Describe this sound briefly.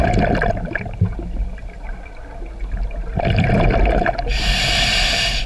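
A scuba diver breathing through a regulator underwater.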